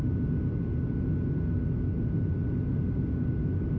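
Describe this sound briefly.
Cabin noise inside a Boeing 737-800 airliner in flight: the steady rush of engines and airflow.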